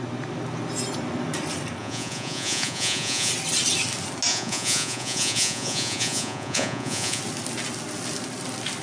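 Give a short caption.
Cooking at a steel teppanyaki griddle: metal utensils clink and scrape over a steady hiss and hum.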